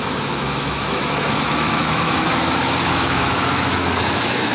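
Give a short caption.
Concrete mixer trucks' heavy diesel engines running as they drive slowly past amid road traffic.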